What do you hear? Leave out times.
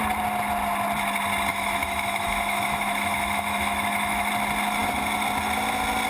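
Sportbike engine running at fairly steady revs, its pitch rising and falling gently, over wind and road noise.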